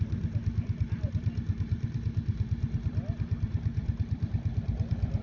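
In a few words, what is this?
motor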